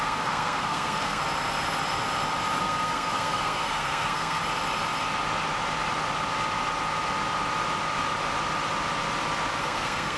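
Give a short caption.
Steady hum and whine of a stopped electric train's onboard equipment, heard from inside the car with its door open.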